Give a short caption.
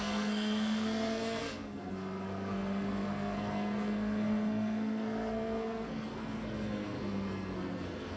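Lotus Cortina's twin-cam four-cylinder racing engine at high revs, heard from inside the cabin, the pitch climbing slowly as it pulls.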